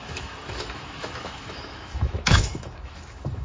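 A house door being opened and closed, with a loud sudden clunk a little under two and a half seconds in and a smaller knock about a second later, over low handling noise.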